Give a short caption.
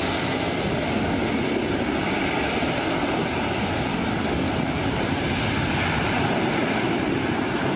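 Boeing 747 turbofan jet engines running at high power.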